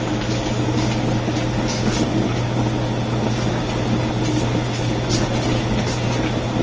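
Steady low appliance hum in a kitchen, with faint scattered ticks and crackles from the stovetop.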